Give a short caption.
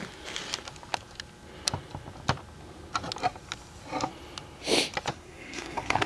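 Footsteps on a concrete floor and a leather work boot being handled close to the microphone: scattered small clicks, scuffs and knocks.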